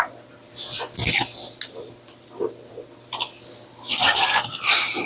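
Handling noise of a USB-C cable being worked into a laptop's charging port: three spells of scraping and rustling with sharp clicks, one about a second in and another near the end.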